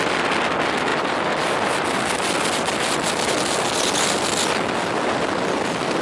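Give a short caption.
Loud, steady rush of wind and road noise on the microphone of a car moving at speed.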